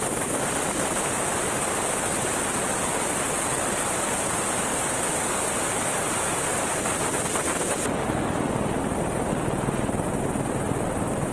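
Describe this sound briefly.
Helicopter running steadily: constant rotor and turbine noise with a high, steady whine.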